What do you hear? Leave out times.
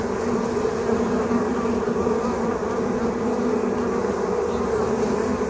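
Honeybee colony humming steadily in an open hive: the drone of many bees buzzing together.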